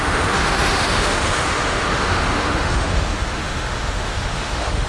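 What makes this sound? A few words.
waves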